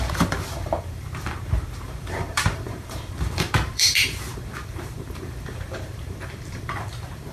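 Scattered light clicks and taps of a large dog's paws and claws stepping on and off an inflatable rubber balance disc and the floor, with one louder sharp click about four seconds in.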